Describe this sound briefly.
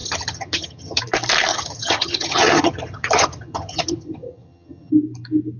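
Crinkling and rustling of a 2015 Topps Chrome baseball card pack being opened by hand.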